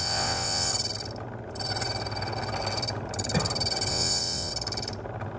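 A belt-driven key machine's cutter wheel cutting a brass barrel-key blank: a high-pitched grinding over the low hum of the motor. It comes in three runs with two short breaks and stops about five seconds in.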